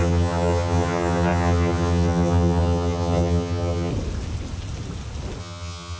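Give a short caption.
Rolling thunder over steady rain.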